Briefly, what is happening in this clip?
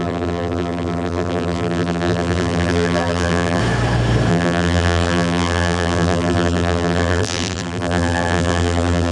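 Class 66 diesel locomotive's two-stroke V12 engine idling steadily while it stands, with another train passing close by.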